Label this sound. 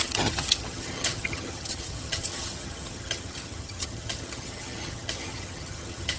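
plastic bag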